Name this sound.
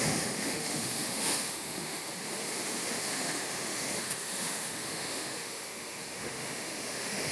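sea waves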